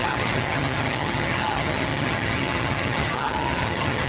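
Steady low rumble of a bus engine and road noise heard inside the bus cabin, with faint voices of other passengers now and then.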